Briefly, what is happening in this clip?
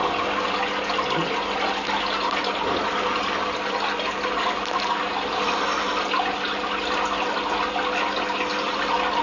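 Steady running and splashing of circulating aquarium water, with a low steady hum beneath it and a few faint clicks.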